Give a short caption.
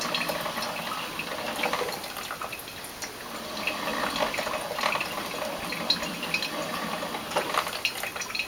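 Severin drip coffee maker brewing.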